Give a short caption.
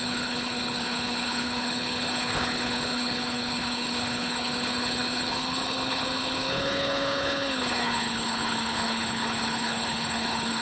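Electric motor and propeller of a Hubsan Spyhawk RC plane whining steadily, heard from the camera mounted on the plane.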